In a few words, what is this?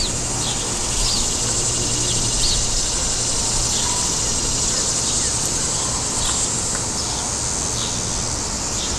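crossing bell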